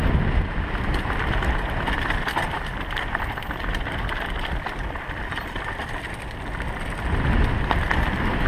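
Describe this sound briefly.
Mountain bike descending a rocky dirt trail: a steady low rumble of wind on the handlebar-mounted camera's microphone, with tyres crunching over dirt and stones and scattered clicks and rattles from the bike.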